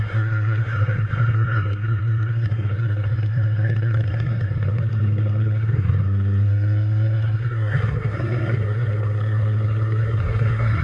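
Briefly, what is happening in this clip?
Triumph Thunderbird Storm's parallel-twin engine running steadily at road speed on the move.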